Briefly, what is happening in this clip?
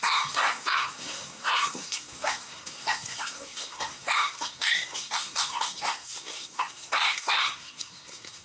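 Dog barking and yipping in quick, irregular bursts, mixed with sharp clicks and knocks.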